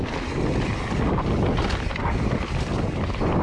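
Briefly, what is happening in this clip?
Wind rushing over the microphone and steady tyre noise as a mountain bike descends a dusty dirt trail, broken by many short knocks and rattles from the bike over bumps.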